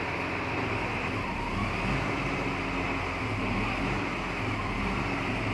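Large forklift's engine running steadily, a constant low drone.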